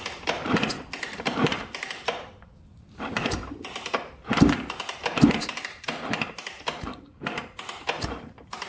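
1996 Suzuki RM125 two-stroke engine with its cylinder head off, turned over by hand so the piston rises and falls in the bore, giving runs of rapid mechanical clicks and rattles. There is a brief lull about two seconds in.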